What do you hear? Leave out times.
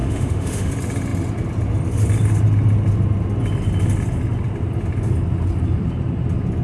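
Route bus running, heard from inside the cabin: a steady engine and road rumble.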